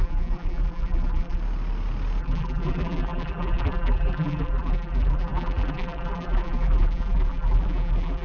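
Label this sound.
wind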